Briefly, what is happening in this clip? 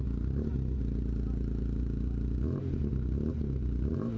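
Classic Mini's new A-series race engine running just after its first start.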